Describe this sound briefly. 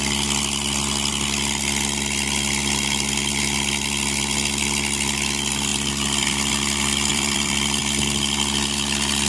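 Spitfire Mk XIV's Rolls-Royce Griffon V12 engine running steadily on a ground run, with its five-bladed propeller turning, holding an even pitch and level.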